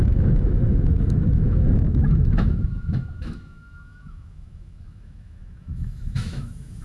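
Bobsled roller coaster train rumbling loudly along its steel track. About two and a half seconds in, a sharp clack as it hits the brakes, and the noise falls away, with a brief steady whine. Near the end the rumble comes back with a hiss as the train rolls into the station.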